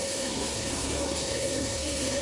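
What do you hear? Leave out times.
CNC vertical machining center milling a metal block: the spindle runs with a steady hum and a steady whine, over a steady hiss from the cut and the coolant spray.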